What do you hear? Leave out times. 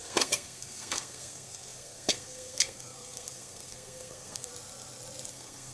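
Maggi noodles and vegetables sizzling in a stainless steel pot while a spatula stirs them, with repeated knocks and scrapes of the spatula against the metal.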